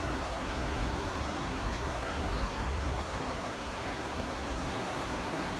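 Small waves washing in over a shallow sandy beach: a steady rush of surf.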